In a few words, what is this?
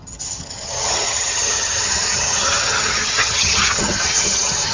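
water spray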